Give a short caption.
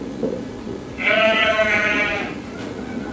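Soundtrack of a projected film playing in the room.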